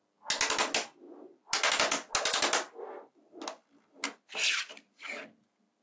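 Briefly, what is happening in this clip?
Small magnetic balls clicking and clattering as they snap together, in sharp single clicks and short rattling runs with silent gaps between.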